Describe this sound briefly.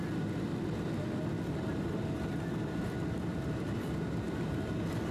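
Cabin noise of a Boeing 777-300ER on the ground, heard from a window seat over the wing: a steady rumble and whine from its GE90-115B engines.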